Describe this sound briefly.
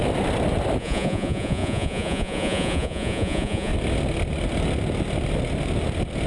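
Racing go-kart engine running hard at speed, heard from on board the kart, its note rising and falling with the throttle through the corners.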